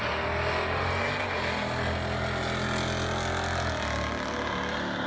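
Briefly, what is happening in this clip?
Two cars launching in a drag race and accelerating hard down the strip.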